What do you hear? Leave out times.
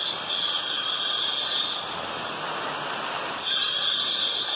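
Angle grinder with a cut-off disc cutting perforated sheet metal from a washing-machine spin drum.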